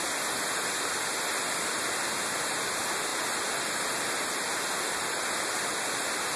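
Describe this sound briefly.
Steady rushing hiss of wind noise on a motorcycle-mounted camera at road speed, with no engine note to be heard.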